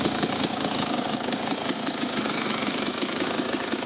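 ZM Tracer 300 two-stroke enduro motorcycle engine idling steadily with a fast, even popping beat, running smoothly just after starting.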